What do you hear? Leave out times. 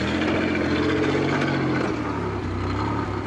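Off-road trial buggy's engine running under load, revving up and falling back several times as it crawls over rocks.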